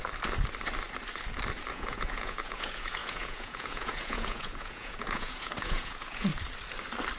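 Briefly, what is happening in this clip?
Mountain bike riding over a rough, muddy dirt track.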